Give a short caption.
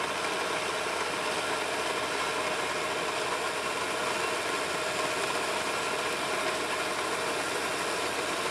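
Crawler tractor's engine running steadily with a mechanical rattle, slowly growing louder.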